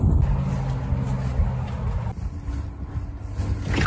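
Steady low mechanical hum and rumble under footsteps on pavement, then a sharp click near the end as a door lock is worked.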